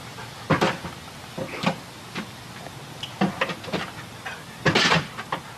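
A dog pawing and knocking at a door to be let in. It makes a series of separate, irregular knocks, with the loudest cluster about two-thirds of the way through.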